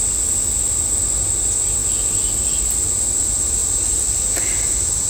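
A steady, unbroken high-pitched whine, with one faint click near the end.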